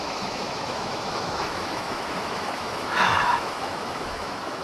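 Fast-flowing mountain creek rushing over rocks, a steady wash of water noise, briefly louder about three seconds in.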